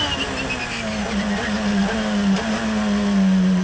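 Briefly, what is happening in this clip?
Radical SR3 RSX's 1340 cc Suzuki Hayabusa-based four-cylinder engine at full throttle, heard from the cockpit, pulling up through the gears with a sudden drop in pitch at each upshift.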